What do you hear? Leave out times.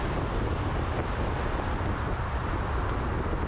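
Road noise of a car driving through city traffic: a steady low rumble with wind on the microphone.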